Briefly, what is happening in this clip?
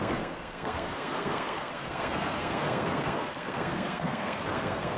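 Small sea waves breaking and washing up a fine shingle beach.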